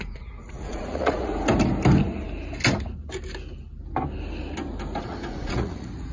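Metal tool box drawers sliding shut and open, with a string of clicks and knocks; the loudest is a sliding rumble ending in a clunk about two seconds in.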